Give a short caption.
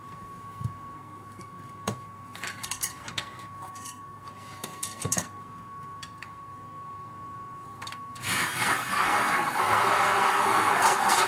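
A few light knocks and taps.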